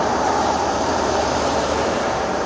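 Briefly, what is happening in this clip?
Excavator at work: its diesel engine running steadily under load.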